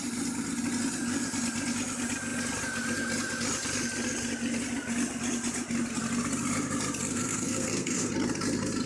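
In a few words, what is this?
car engine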